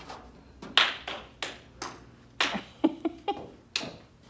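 A string of sharp, irregularly spaced hand claps, about nine of them, each ending quickly.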